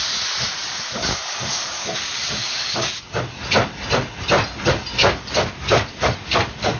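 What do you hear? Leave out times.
Steam whistle of a 2-8-0 steam locomotive sounding several long and short blasts for a grade crossing over a steady hiss of steam.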